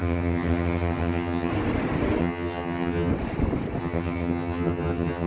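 Wind buffeting the microphone, with louder gusts about two and a half and four and a half seconds in, over the wash of surf breaking on a sandy beach.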